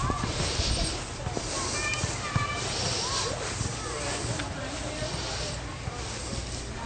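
Handheld outdoor walking sound: a low wind rumble on the microphone, with soft swishes of footsteps through grass every half second or so. Faint distant voices come and go behind it.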